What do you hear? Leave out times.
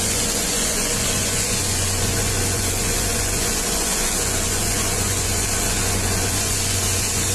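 A high-pressure washer's water jet hisses steadily as it blasts mud off a dump truck's big tyre and steel body. A low hum from the washer runs beneath it and dips out briefly several times.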